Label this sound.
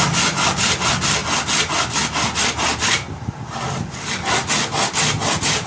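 hacksaw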